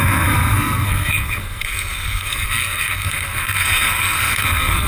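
Wind rushing over the microphone of a paraglider pilot swinging through acro manoeuvres under the wing: a steady low rumble of airflow buffeting.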